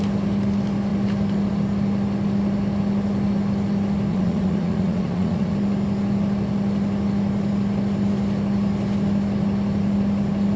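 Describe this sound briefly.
Caterpillar C13 ACERT diesel engine of a NABI 416.15 transit bus, heard from inside the bus, running with a loud, steady drone that holds one pitch.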